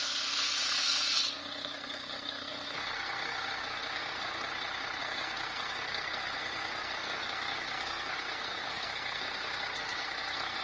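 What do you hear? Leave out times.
Heavy machinery running with a steady hum.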